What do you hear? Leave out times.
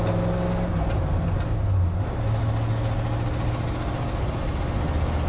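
Ramp truck's engine running under way on the road.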